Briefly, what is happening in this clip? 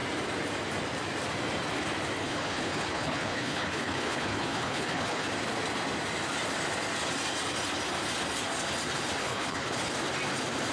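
Double-stack intermodal freight train's loaded well cars rolling past.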